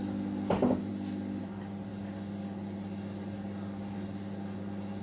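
Whirlpool microwave oven running a heating test with its newly replaced magnetron: a steady low mains hum. A single loud clunk comes about half a second in.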